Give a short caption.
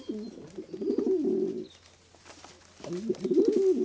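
Pigeons cooing.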